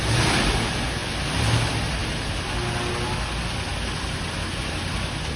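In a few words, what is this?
car engine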